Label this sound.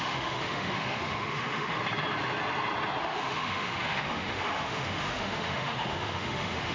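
freight train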